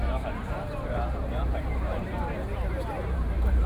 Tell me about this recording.
Walking through the site in protest, People cheering, Nearby streets are packed with all the people participating in the protest, The number of people participating in protests over Half a million, Binaural recordings, Sony PCM D100 + Soundman OKM II